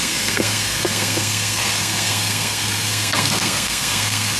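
Steady background hiss with a low hum, broken by a few faint clicks and knocks from the phone being handled.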